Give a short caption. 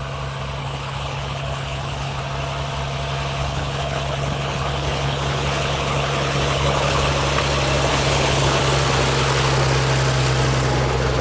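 Farm tractor engines running as tractors in a procession drive past one after another.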